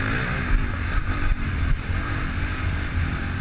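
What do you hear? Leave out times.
Honda CRF450 single-cylinder four-stroke motocross engine at race pace, revs rising and falling as the rider works the throttle and gears, heard through a GoPro housing with rushing wind. A few sharp knocks cut through.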